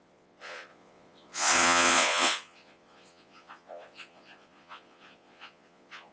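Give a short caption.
Noodle eating.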